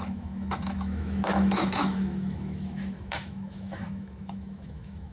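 Light metallic clinks and taps as the brass workpiece and the drill-press vise are handled, with a cluster of louder clinks about a second in. A faint low hum from the drill press fades away underneath.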